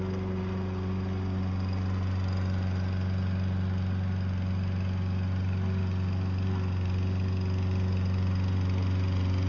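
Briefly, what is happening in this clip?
Self-propelled walk-behind lawn mower's small engine running steadily as it pushes a homemade snow plow blade, getting gradually louder as it comes closer.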